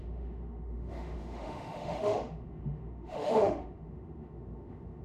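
A person blowing their nose twice, a longer blow and then a shorter, louder one, the nose running from hot sauce.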